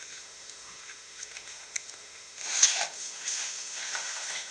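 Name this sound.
slurping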